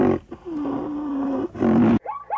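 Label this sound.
wild animal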